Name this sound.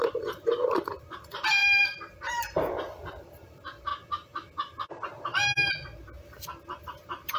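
chicken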